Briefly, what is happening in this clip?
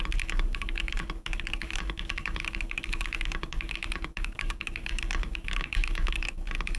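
Continuous fast typing on a Bakeneko60 mechanical keyboard with EVA foam and Kinetic Labs Husky linear switches, lubed on the rails and springs.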